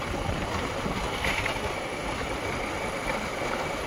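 Motorcycle riding along at an easy road speed of about 30–35 km/h: its engine running steadily under a rush of wind noise on the microphone.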